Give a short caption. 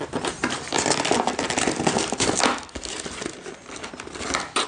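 Paperboard ice cream carton handled and pried open close to the microphone: crinkling, rubbing and tearing of the card flap.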